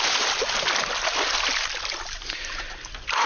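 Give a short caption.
A netted muskie thrashing in a landing net held in the water at the boat's side, splashing hard and without a break.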